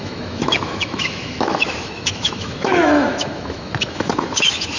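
Tennis rally on a hard court: sharp racket strikes and ball bounces, one every second or so. A player grunts with a falling pitch on a shot about two and a half seconds in.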